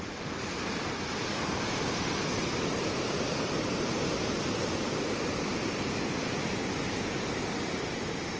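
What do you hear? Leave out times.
Sea water rushing and splashing along the hull of a moving boat, with wind buffeting the microphone; the rush swells and eases slowly.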